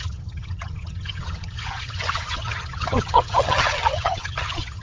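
Hands splashing and sloshing in shallow muddy water, an uneven run of trickling and splashing with one sharper splash about three and a half seconds in.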